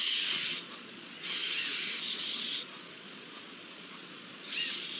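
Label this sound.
bird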